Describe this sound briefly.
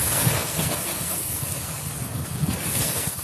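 Snowboard edge scraping and hissing through firm, chopped-up snow as it carves, swelling and easing from turn to turn, with wind rushing over the microphone.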